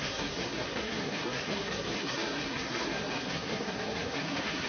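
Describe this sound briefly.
A freight train's cars rolling past: a steady noise of steel wheels running on rail.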